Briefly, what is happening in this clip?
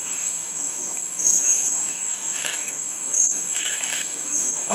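Steady, high-pitched drone of tropical rainforest insects, with a few short chirps and clicks.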